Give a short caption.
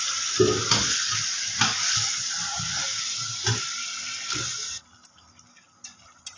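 Beef chunks sizzling as they brown in hot oil in an aluminium pot, with a ladle scraping and knocking against the pot as they are stirred.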